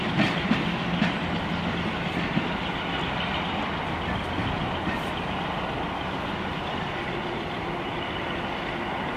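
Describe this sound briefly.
A train of passenger coaches running past close by, its wheels clicking rhythmically over the rail joints with a steady rumble underneath.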